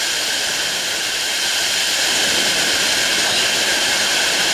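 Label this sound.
sea waves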